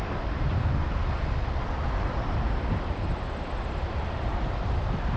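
Wind buffeting the microphone of a camera moving along a road: a steady, fluttering low rumble with a hiss above it, no engine note standing out.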